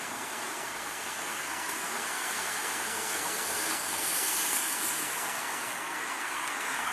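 Steady road-traffic noise from cars passing on the road below, mixed with a Shonan Monorail suspended train running away on its rubber tyres; the noise rises a little in the second half.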